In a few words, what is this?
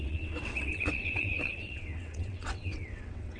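bird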